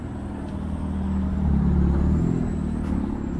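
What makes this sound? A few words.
motor vehicle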